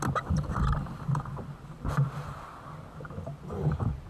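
A run of sharp knocks and clunks on a bass boat's bow deck and trolling-motor mount as a man handles the motor and nearly loses his footing. The loudest knocks come at the start and about half a second in, followed by lighter scattered ones.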